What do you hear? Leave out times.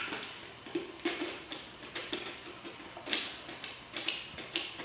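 Alaskan Malamute puppy licking and gnawing at an empty plastic peanut butter jar held under its paw.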